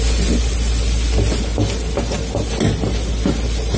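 Sliced onions and spices sizzling in oil in a metal karahi while a spatula stirs them, scraping and knocking against the pan several times, loudest a little under three seconds in. The onions are frying down with the spice mixed through them.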